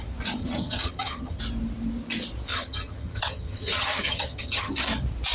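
Scattered light clicks and short rustles of small tools and circuit-board parts being handled during a mixer repair, the sharpest about three seconds in, over a steady faint high-pitched whine.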